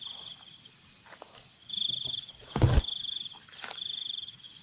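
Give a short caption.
Footsteps crunching irregularly through dry leaf litter on a forest trail, over a steady high insect drone and repeated high chirping calls.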